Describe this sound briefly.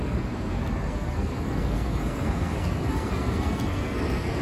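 Steady road traffic noise from cars on a city main road, a constant rumble strongest in the low end.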